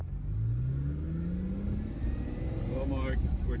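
The mid-mounted 5.2-litre V12 of a 1989 Lamborghini Countach 25th Anniversary accelerating, heard from inside the cabin. Its note rises steadily in pitch for about two seconds over a steady low rumble.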